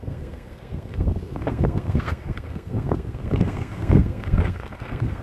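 Wind buffeting the microphone, a fairly faint low rumble that comes and goes in uneven gusts.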